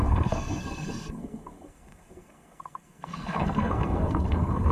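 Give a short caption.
Scuba diver breathing through a regulator underwater.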